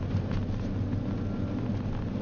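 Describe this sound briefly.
Mini John Cooper Works' supercharged four-cylinder engine heard from inside the cabin while driving, a steady drone mixed with road and tyre noise.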